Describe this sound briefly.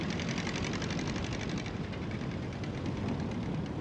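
1947 Aeronca L-16A's air-cooled flat-four engine and propeller running at low power through the landing rollout on a grass strip, with a rush of air over the airframe.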